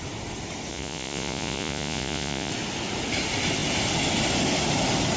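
Sea surf: waves breaking and washing up the beach, a steady rush that grows louder, with a stronger breaker about three seconds in.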